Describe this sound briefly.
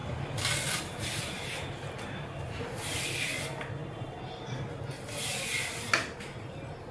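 Giant taro stalk having its fibrous skin stripped off by hand.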